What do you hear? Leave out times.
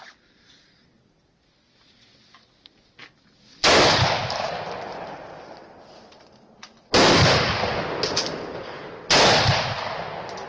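AR-15 rifle fired in slow single shots.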